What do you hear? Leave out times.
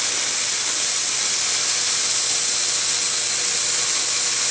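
Snap-on YA2225 plasma cutter's Alpha 3A air torch cutting through a sheet-steel truck tailgate: a loud, steady hiss of air and arc.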